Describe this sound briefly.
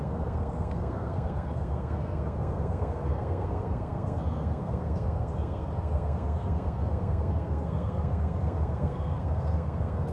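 Steady low outdoor rumble that never lets up, with faint, short high chirps scattered through it.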